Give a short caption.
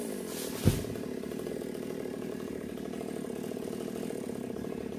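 Chainsaw running at high revs, its pitch wavering as it cuts into a sonokeling (Indian rosewood) limb.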